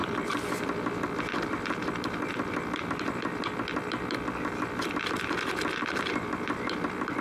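Vintage AM radio-phonograph powered up through a dim-bulb tester, giving a steady low hum with irregular crackling clicks and only faint signs of life. The owner suspects weak gain from bad filter capacitors and low voltage.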